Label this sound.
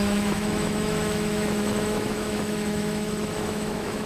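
quadcopter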